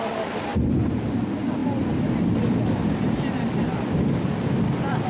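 Heavy rain falling steadily, then a rumble of thunder breaking in suddenly about half a second in and rolling on loudly through the rest.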